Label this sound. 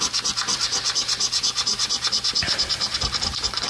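scratch card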